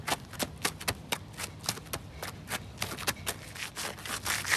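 Sneakers tapping and scuffing on asphalt in a steady dance rhythm, about three short taps a second.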